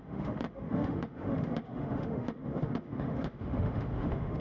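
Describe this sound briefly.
Aerial firework shells bursting one after another at irregular intervals.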